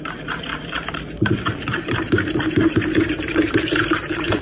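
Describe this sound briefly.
A fork beating raw eggs in a bowl.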